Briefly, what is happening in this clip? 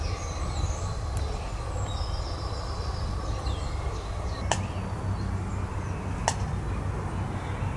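Small birds chirping and twittering over a steady low rumble.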